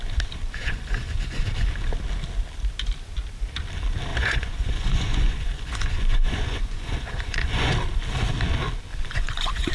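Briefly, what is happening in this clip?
Water splashing and sloshing at the lake's edge as a hooked rainbow trout is played and brought in, over a steady low wind rumble on the microphone.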